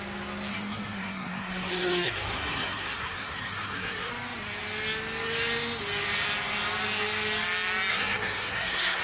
Derby, UK - british motorcycle grand prix 2007 ... 125 practice ...
british motorcycle grand prix 2007 ... 125 practice ... one point stereo mic to minidisk ...
East Midlands, England, United Kingdom, 23 June 2007, 09:00